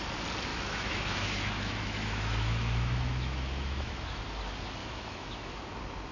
Berlin: Vermessungspunkt Maybachufer / Bürknerstraße - Klangvermessung Kreuzkölln ::: 14.08.2010 ::: 12:31
14 August 2010, ~13:00